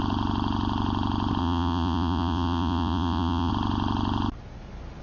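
Film projector running: a fast, even clatter of the film mechanism that cuts off suddenly about four seconds in.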